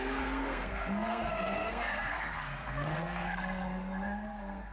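Race cars drifting: engine notes rising and falling over a continuous screech of sliding tyres, with a long rising rev in the second half.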